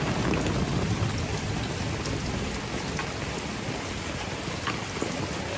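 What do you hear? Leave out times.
Heavy tropical rain falling steadily.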